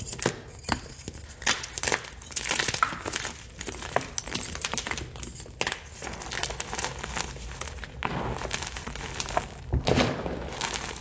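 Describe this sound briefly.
Hands crushing and crumbling Picsil chalk blocks into powder: a dense run of dry crunches and crackles.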